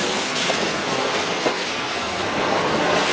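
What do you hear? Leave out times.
Loaded freight train's hopper wagons rolling past at close range, steel wheels clattering over the rail joints in a steady stream of knocks.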